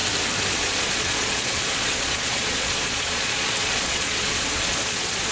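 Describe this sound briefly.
Curry frying and sizzling in a pan with steady hiss, stirred.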